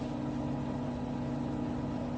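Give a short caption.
Bosch WAT28490NL front-loading washing machine spinning on a spin-only cycle set to 1400 rpm.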